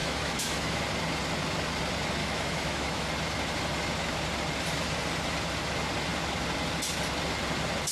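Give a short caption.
Hino Blue Ribbon City diesel city bus idling steadily, with sharp compressed-air hisses from its air system now and then.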